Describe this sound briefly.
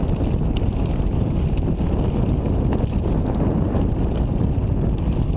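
Wind buffeting the camera microphone in a steady low rumble as a mountain bike descends, with faint clicks and rattles of the tyres over loose gravel.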